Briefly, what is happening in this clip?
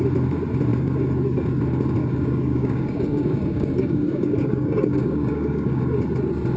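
Harley-Davidson V-twin motorcycle engine running steadily at highway cruising speed, heard from on the bike, mixed with wind and road noise. The engine note shifts slightly a few times.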